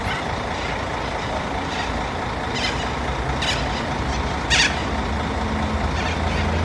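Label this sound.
diesel locomotive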